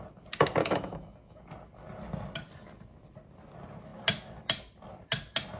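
Torque wrench ratcheting on the cylinder-head nuts of a Yamaha RD250 engine as they are tightened: a quick run of ratchet clicks about half a second in, then four sharp single clicks later.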